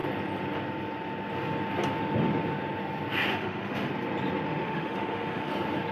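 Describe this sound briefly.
Stainless-steel noodle-making machine running, rolling a sheet of dough: a steady mechanical hum with a constant whine, broken by a few sharp clicks.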